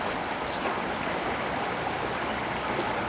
桃米溪, 桃米里Nantou County - Stream
Stream
Zoom H2n MS+XY